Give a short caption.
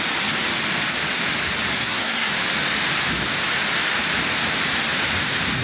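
Heavy rain falling on gravel and pavement, a steady dense hiss.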